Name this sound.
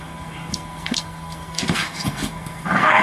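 dog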